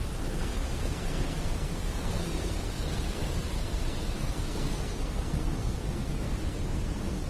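Steady, loud wash of rushing noise, like pink noise, that does not change, with faint low steady tones under it.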